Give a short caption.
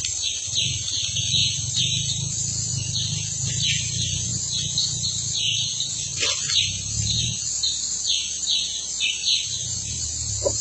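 Insect chorus.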